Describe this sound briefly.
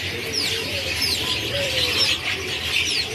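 Many caged songbirds chirping together.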